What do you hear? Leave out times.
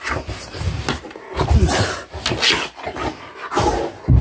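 A Rottweiler rolling and squirming on its back on a carpet, scratching its itching back: irregular bursts of its body rubbing over the carpet, mixed with the dog's own breathing.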